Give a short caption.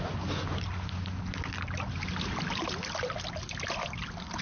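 Light splashing and sloshing of water as a hooked brown trout is played in on a fly rod, with scattered knocks and rustles of gear handling.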